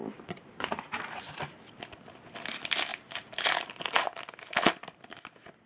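A trading card pack's foil wrapper crinkling and tearing as it is pulled open by hand. The crackling is densest in the middle and dies away near the end.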